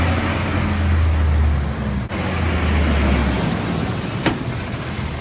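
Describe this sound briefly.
Natural-gas automated side-loader garbage truck's engine revving, rising and falling, to drive the hydraulic lift arm as it raises a recycling cart.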